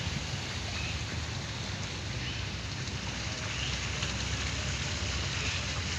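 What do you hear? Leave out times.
Steady splashing rush of running water from a garden pond's water feature, a rain-like hiss.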